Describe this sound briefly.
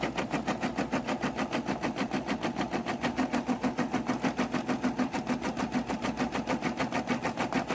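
Brother SE600 embroidery machine stitching a design through vinyl: a rapid, even rhythm of needle strokes that keeps a steady pace.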